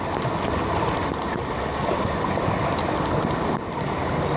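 Several sharp clicks from a Eurasian collared dove pecking at a piece of food on ceramic floor tiles, the loudest near the end, over a steady rushing background noise.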